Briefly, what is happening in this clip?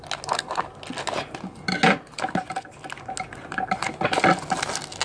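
Black plastic bag wrapping and tape on a parcel crinkling and tearing as hands cut and pull it open.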